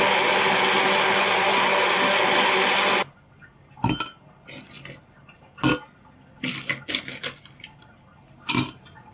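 Kenwood countertop blender running steadily while blending cooked raw mango with water, then switched off about three seconds in, stopping abruptly. After that, ice cubes are dropped into two glass goblets, giving a series of sharp clinks at uneven intervals; the loudest comes a little past the middle.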